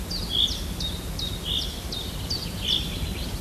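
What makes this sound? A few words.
bird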